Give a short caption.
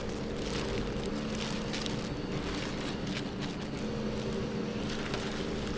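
Gloved hands tossing food in dry flour in a stainless steel bowl and tray: rustling of the flour and crinkling of the plastic gloves over a steady hum.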